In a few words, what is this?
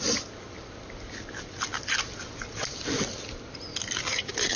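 knife cutting hide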